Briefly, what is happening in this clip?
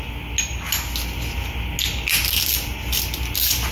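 Light metallic clicks and clinks of small screws and a screwdriver against the metal recoil starter housing of a small outboard.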